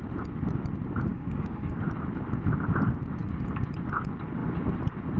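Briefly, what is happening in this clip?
Wind buffeting an outdoor camera microphone low over choppy river water, with irregular splashing and small clicks from water spray.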